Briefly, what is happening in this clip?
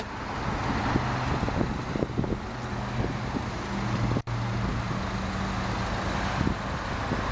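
A 2009 Mini Cooper Clubman S's turbocharged 1.6-litre four-cylinder idling steadily.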